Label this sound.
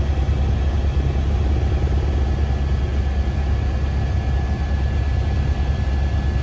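engine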